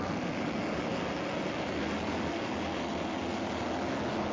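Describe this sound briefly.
A pack of Bandolero race cars with small single-cylinder Briggs & Stratton engines racing around a paved oval. It is a loud, steady mix of engine drone.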